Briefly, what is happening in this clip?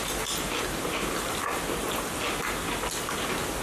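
Mouth sounds of people eating birria tacos: chewing with a scatter of irregular soft clicks and smacks.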